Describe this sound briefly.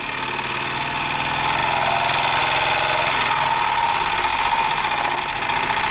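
Wilesco D20 model steam engine running.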